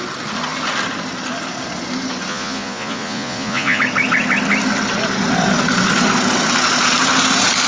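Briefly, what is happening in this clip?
HO-scale model train running on garden track, growing louder as it comes closer, with fast clicking of wheels over the rail joints.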